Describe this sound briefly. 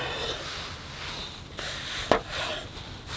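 Kitchen knife sawing through a thick slab of bacon, with several sharp knocks as the blade meets the wooden cutting board.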